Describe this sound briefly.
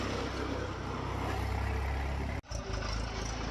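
Heavy diesel engine of earth-moving farm machinery running under load.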